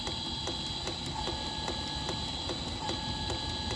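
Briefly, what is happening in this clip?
Electric water pump motor running with a fast, even mechanical ticking and a steady whine.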